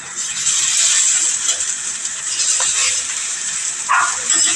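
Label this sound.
dog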